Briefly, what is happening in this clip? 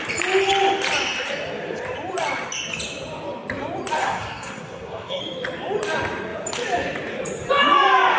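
Table tennis rally: the celluloid ball clicks off rubber paddles and bounces on the table in an irregular quick run of hits, echoing in a large hall.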